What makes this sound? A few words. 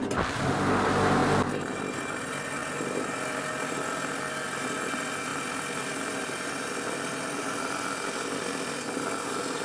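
rock saw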